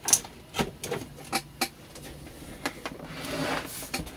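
Handling noise from a Cuckoo induction rice cooker and its power cord on a workbench: a string of light clicks and taps, then a brief scrape about three seconds in as the cooker is turned on the bench top.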